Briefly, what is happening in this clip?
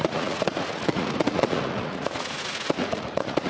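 Fireworks display.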